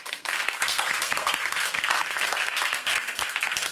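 Audience applauding: many hands clapping together, starting about half a second in and going on steadily.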